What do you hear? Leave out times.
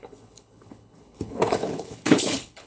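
Cardboard box and packaging handled by hand: scattered knocks, scrapes and rustles.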